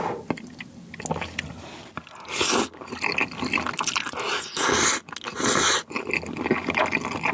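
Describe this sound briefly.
Close-miked slurping and chewing of pasta noodles and bacon in a spicy tteokbokki cream sauce.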